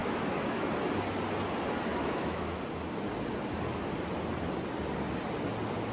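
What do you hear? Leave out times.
The Aare river rushing through the narrow gorge: a steady, dense rush of fast-flowing water.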